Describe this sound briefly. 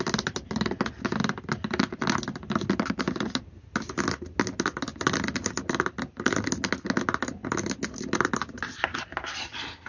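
Backs of fingernails scratching and flicking rapidly across a surface, a dense crackly scratching with many fine clicks and a few brief pauses.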